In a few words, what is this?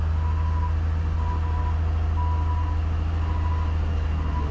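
reversing alarm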